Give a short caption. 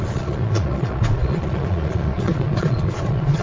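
Silicone spatula stirring and scraping thick cake batter around a stainless steel bowl, with soft squelching and scraping.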